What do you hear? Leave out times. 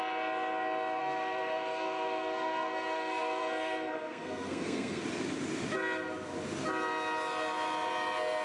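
Norfolk Southern diesel freight locomotive's air horn blowing a loud chord of long blasts, held nearly throughout, as the train passes a grade crossing. Gusts of wind buffet the microphone several times.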